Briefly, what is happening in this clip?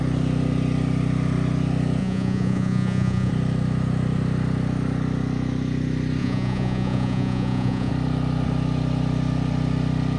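Small engine running steadily at one constant speed, an even, unchanging hum with no revving.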